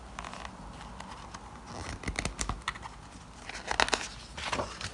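Paper rustling and soft crisp clicks as the page of a hardcover picture book is handled and turned, in short clusters about two seconds in and again around four seconds in.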